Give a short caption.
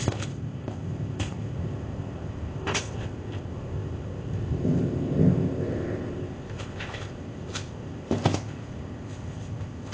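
A series of sharp plastic clicks and snaps with handling rustle between.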